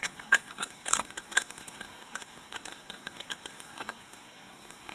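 A cat chewing and crunching through a piece of raw Cornish hen rib cage: quick, sharp crunches of bone, closely packed for the first two seconds, then fewer and further apart, dying out near the end.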